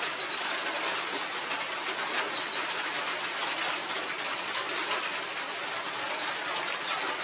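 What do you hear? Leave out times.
Steady outdoor hiss with runs of faint, high bird chirps and a few scattered clicks.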